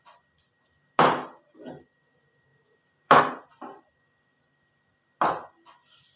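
Three sharp knocks about two seconds apart, each followed by a softer second knock.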